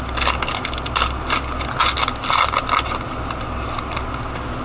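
Foil wrapper of a Pokémon trading-card booster pack being torn open and crinkled, a string of sharp crackles over the first three seconds, then quieter as the cards are slid out.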